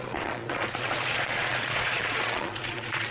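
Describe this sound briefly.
Foil food wrapper crinkling and rustling as it is handled.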